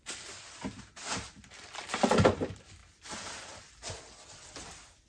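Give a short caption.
Bubble wrap and plastic packaging crinkling and rustling as items are unwrapped and handled, with a few soft knocks as they are set down.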